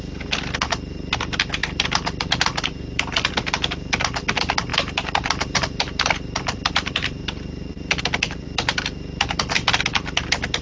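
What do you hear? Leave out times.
Typing on a computer keyboard.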